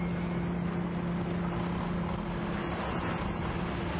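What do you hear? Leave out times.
Sawmill machinery running steadily: a constant low hum over a noisy mechanical din.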